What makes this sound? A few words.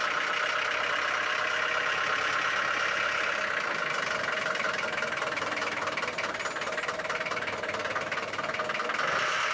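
car engine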